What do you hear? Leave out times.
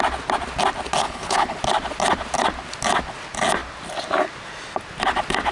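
A knife slicing red onions on a wooden chopping board.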